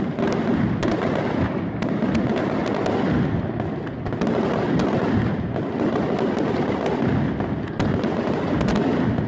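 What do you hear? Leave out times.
Daytime fireworks display: a dense, continuous barrage of aerial shell bursts, bangs and crackling stars, starting suddenly just after a brief lull.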